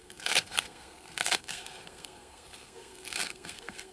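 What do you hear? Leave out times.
A knife chopping a bunch of fresh dill on a sheet of cardboard: a few separate, irregularly spaced chops.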